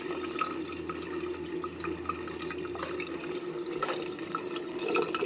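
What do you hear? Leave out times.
Bathroom basin tap running into the sink, water splashing steadily.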